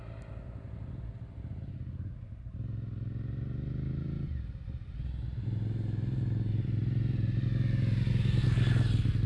road to vianden, motorbikes
A group of motorbikes driving down the road to Vianden.
Straße nach Vianden, Motorräder
Eine Gruppe von Motorrädern fahren hinunter auf der Straße nach Vianden.
Route de Vianden, motocycles
Un groupe de motards remonte la route en direction de Vianden.
Project - Klangraum Our - topographic field recordings, sound objects and social ambiences